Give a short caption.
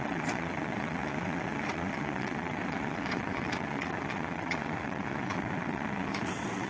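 Heavy diesel truck engine running steadily, powering the hydraulics of its truck-mounted knuckle-boom crane as the boom is folded away.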